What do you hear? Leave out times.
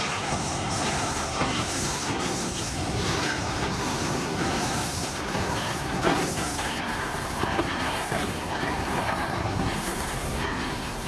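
Narrow-gauge steam locomotive hissing loudly as it vents steam. It moves off slowly with its wagons.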